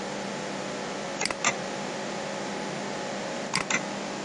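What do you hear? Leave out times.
A computer mouse clicking.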